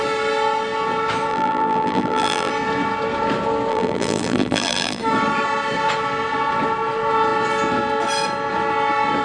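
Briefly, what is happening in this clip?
Diesel locomotive air horn sounding a multi-note chord in separate blasts.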